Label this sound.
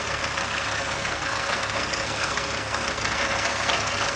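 bulldozer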